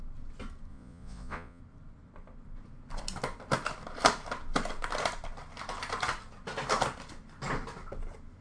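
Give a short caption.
Rustling, crinkling and tearing of trading-card packaging being opened by hand, with irregular small clicks and taps of plastic.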